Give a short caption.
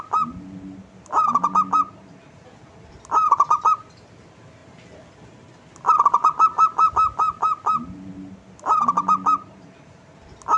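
Zebra dove (perkutut) singing.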